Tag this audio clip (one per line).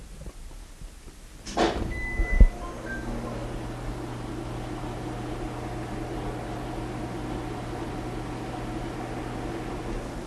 alive
black-out
civilization
comfort
digital
dwelling
home
house-hold
household
modern-age
noises
power-outage
rebirth
returned
salvation
urban